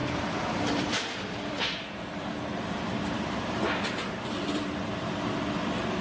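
Mesh belt peanut roasting machine running with a steady mechanical hum and a faint steady tone, with a few brief clatters about a half, one and a half and three and a half seconds in.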